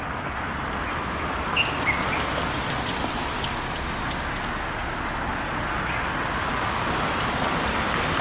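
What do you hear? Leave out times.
Steady road-traffic noise.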